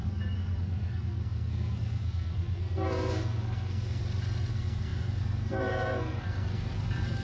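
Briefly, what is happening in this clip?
Norfolk Southern diesel locomotives rumble past with a thin high squeal over the engine noise.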